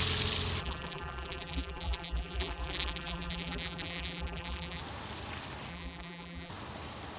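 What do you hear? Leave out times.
Car engine humming and tyres hissing on a wet road.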